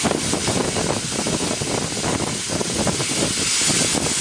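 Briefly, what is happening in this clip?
150W CO2 laser cutter running while it cuts plywood: a steady hiss of air blowing through the cutting nozzle over a low machine rumble.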